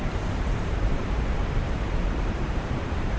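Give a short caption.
Steady low room hum and microphone hiss.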